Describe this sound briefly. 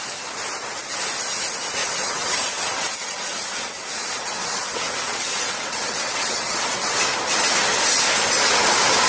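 Railway tank wagons of a long freight train rolling past close by: a steady rushing rumble of steel wheels on rail.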